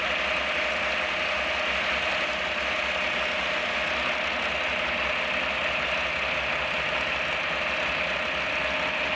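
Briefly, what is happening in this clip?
1963 Farmall 706's six-cylinder gasoline engine running steadily.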